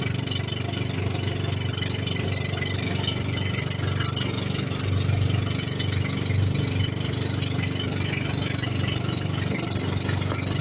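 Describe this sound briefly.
Outrigger boat's engine running steadily at cruising speed: a constant low hum with a steady hiss above it.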